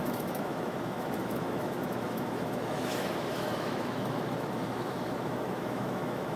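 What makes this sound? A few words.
car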